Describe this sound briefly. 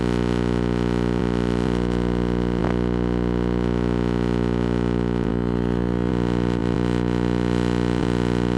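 Steady electrical hum with many overtones over tape hiss, from blank videotape being played back, with a few faint clicks.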